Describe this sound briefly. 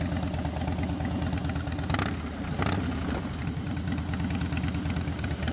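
Harley-Davidson Night Train's fuel-injected 96-cubic-inch V-twin idling steadily through Vance & Hines slash-cut exhaust pipes.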